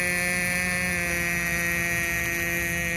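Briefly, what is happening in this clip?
Nitro-fuel RC speedboat engine running.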